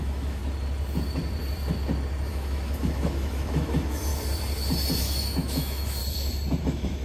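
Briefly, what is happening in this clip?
Passenger coaches of a departing express train rolling past, wheels clattering over rail joints, with a high wheel squeal as they take the curve.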